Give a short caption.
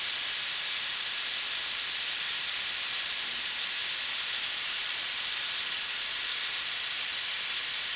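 CNC profile grinder grinding a grooved rubber roller: a steady, even hiss with a few faint high steady tones.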